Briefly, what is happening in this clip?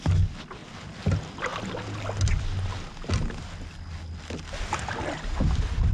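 Kayak paddle strokes: the blade dipping into and pulling through the water with splashing and dripping, and a few sharp knocks along the way.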